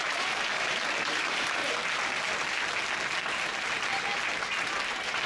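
Audience applauding, a steady dense clatter of many hands clapping with a few voices mixed in, easing slightly near the end.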